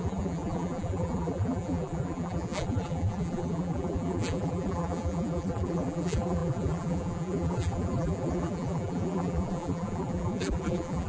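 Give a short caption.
A hoe's blade striking into damp soil as it is dug over.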